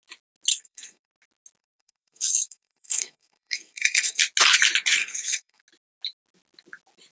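Paper food packaging crinkling and crackling as hands work through a fries carton and sandwich wrapper. It comes as scattered light crackles, then a denser, louder run of crinkling about halfway through.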